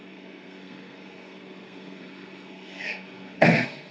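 A man gives one short throat-clearing cough near the end, just after a faint breath, over a steady low background hum.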